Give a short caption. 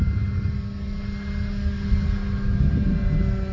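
Electric motor and propeller of a radio-controlled E-Flite Carbon Z Cessna 150T whining steadily on a low, slow pass.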